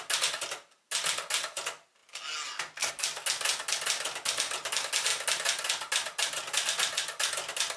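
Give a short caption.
Brother Echelon 89 portable typewriter, a 1973 version of the Brother JP-1 design, being typed on at a brisk pace. The typebars strike in a rapid run of clicks, broken by a few short pauses.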